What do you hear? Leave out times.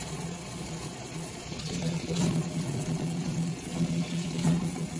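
Kitchen tap water running steadily into a rice cooker's inner pot of white rice, filling it for a final rinse, with a few faint knocks against the pot.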